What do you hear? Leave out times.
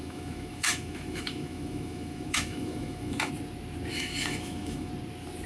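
Irregular sharp clicks and taps of hard plastic model-kit parts being handled and fitted, about a dozen.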